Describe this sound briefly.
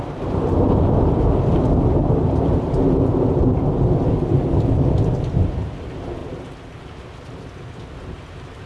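Thunder rolling, deep and bass-heavy, in two long peals.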